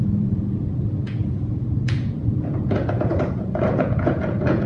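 Felt-tip marker strokes scratching and squeaking on paper. Two short rising swipes come in the first half, then a quick run of scratchy strokes and rustling over the last couple of seconds, over a steady low hum.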